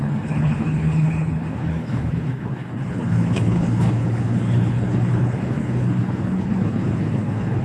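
Truck engine idling steadily with a low hum, with a few faint clicks about three to four seconds in.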